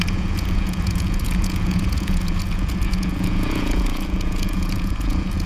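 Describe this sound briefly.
Motorcycle engine running steadily while riding a rough dirt road, with tyres crunching over gravel and many small rattles and clicks.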